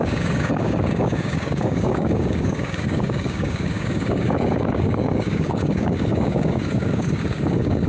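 A small engine running steadily, likely the motorbike the camera rides on, with wind rushing over the microphone.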